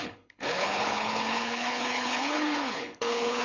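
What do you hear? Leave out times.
Small electric press-top chopper (mini blender) motor whining as it purées frozen banana slices and strawberries with milk. It runs in three spells.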